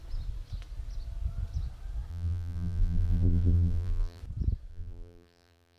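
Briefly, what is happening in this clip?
Wind buffeting the microphone.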